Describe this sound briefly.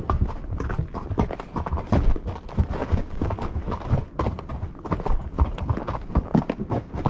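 Horses' hooves clip-clopping along a trail.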